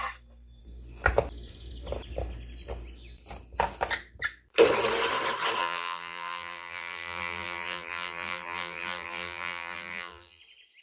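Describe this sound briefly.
Kitchen work sounds: scattered clicks and knocks.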